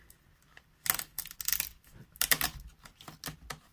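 Plastic display bezel of a Lenovo ThinkPad X1 Carbon Gen 3 laptop being prised off, its clips coming loose in two clusters of rapid clicks, about a second in and again just past the middle, followed by a few single clicks.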